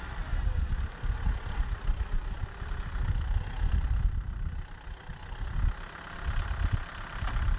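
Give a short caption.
Kubota M6040SU tractor's diesel engine working under load as the tractor drives through deep mud, its sound rising and falling.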